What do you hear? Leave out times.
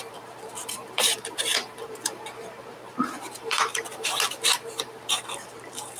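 Scissors snipping through painted paper: a long run of short, irregular snips, some coming in quick clusters.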